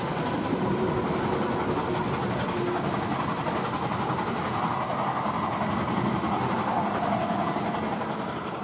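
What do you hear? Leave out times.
Santa Fe 3751's six-chime steam whistle blowing long chords as the 4-8-4 steam locomotive approaches.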